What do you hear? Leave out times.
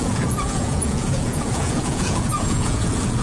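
Duck-shaped pedal boat underway on a lake: a steady low rumble of wind and churning water.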